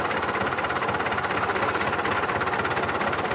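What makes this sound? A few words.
tractor engine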